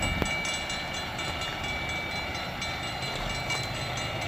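Railroad crossing warning bell ringing as a steady high ringing while the gates are down for an approaching train.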